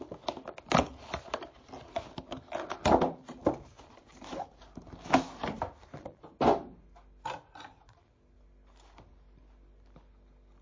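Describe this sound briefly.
Cardboard doll box and its clear plastic window being handled and pulled apart, crinkling and crackling.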